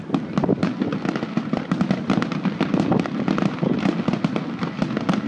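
Aerial firework shells bursting in a rapid barrage: dense, overlapping bangs and crackles, several a second, over a continuous rumble.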